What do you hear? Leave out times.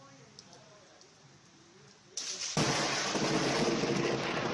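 Thunder from lightning strikes over rain.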